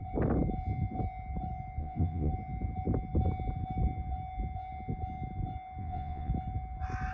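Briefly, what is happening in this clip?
Japanese level-crossing warning alarm ringing steadily, with strong wind buffeting the microphone in gusts.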